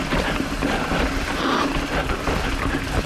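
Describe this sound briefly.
Mountain bike running down a rough trail: a constant clatter of frame, chain and tyres over dirt and rocks.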